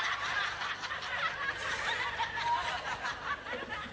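Studio audience laughing, many voices at once.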